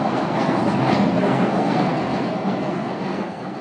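A train running, a dense steady rumble like an Underground train, fading out over the last second or so as the track closes.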